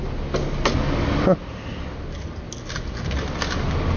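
Small clicks and rattles of a small object being handled, with one sharper click about one and a half seconds in and a quick run of faint ticks later, over a steady low hum.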